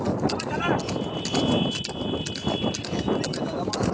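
Water buffalo's hooves striking the asphalt at a fast trot, a quick even clip-clop, as it pulls a cart. A short call is heard about a second in, and a thin steady high tone sounds for a couple of seconds after it.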